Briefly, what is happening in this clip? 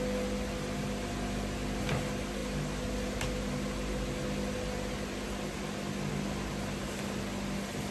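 Steady low hum and hiss of room tone.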